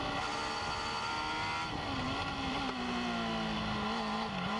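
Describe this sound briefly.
Formula Student race car's engine heard from the car's own onboard camera while lapping. It revs up along the straights and drops in pitch when slowing for corners, rising and falling several times.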